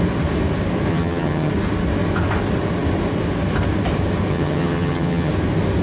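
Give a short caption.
Indesit IDC8T3 condenser tumble dryer running on high heat: a steady rumble from the turning drum and motor, with a few sharp clicks scattered through it.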